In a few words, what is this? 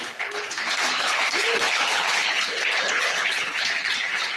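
applause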